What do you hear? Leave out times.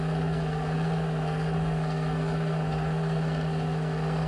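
Hyhoe 685B excavator's diesel engine running steadily at idle.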